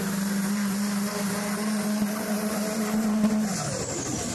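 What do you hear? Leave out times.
Pickup truck engine running hard at high revs under load in a truck pull, tyres spinning on wet pavement.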